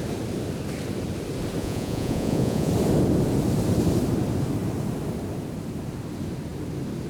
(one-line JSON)
{"title": "Paraporti Beach, Andros, Greece - Paraporte beach on a windy day with high surf", "date": "2019-07-01 18:00:00", "description": "Paraporti beach on a very windy July day, creating a high surf crashing onto the beach. Recording made using a DPA4060 pair to a Tascam HDP1.", "latitude": "37.84", "longitude": "24.94", "altitude": "1", "timezone": "GMT+1"}